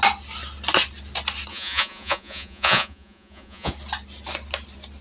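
Paper being handled: irregular rustling and sharp crackles as savings-challenge sheets are shuffled and set aside.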